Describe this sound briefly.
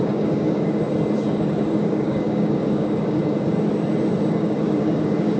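Cabin noise of a Boeing 737-500 airliner in descent, heard from a window seat: a steady rush of air and jet engines, with a low hum from its CFM56-3 turbofans.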